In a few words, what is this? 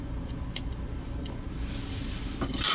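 circuit board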